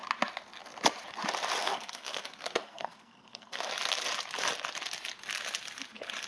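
Crinkly foil bag and cardboard blind box of a Funko mystery mini figure rustling and crackling as they are handled and opened by hand, with a short lull about three seconds in.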